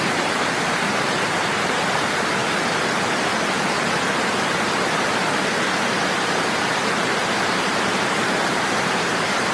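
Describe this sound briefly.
Steady rush of water from a low waterfall spilling into a shallow, rocky stream, even and unchanging throughout.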